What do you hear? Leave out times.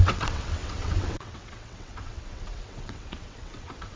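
Kittens suckling at their mother cat, with faint, irregular small clicks and smacks.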